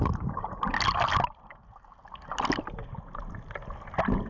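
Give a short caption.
Water gurgling and sloshing around an underwater camera near the surface, swelling and easing irregularly, with a few sharp clicks or knocks.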